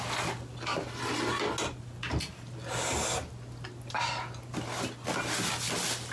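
Close-up eating sounds of roast chicken being chewed, with irregular smacks, clicks and rustles, one denser rustle about two and a half seconds in.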